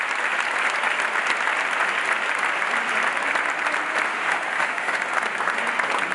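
A large audience applauding, dense, steady clapping.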